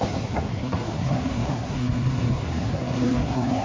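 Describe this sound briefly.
Seoul Line 1 electric commuter train on the platform tracks.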